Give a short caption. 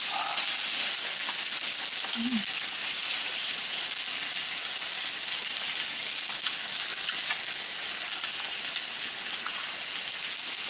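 Food sizzling in a frying pan.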